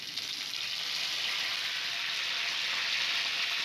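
Curry leaves sizzling in hot mustard oil in a kadhai, the first step of a tempering (tadka). The sizzle starts suddenly as the leaves hit the oil and builds to a loud, steady hiss within about a second.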